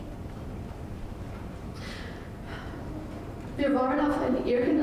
neoscenes: Joseph Weizenbaum memorial
Frieder Nake's remembrance
Berlin, Germany, 13 October 2009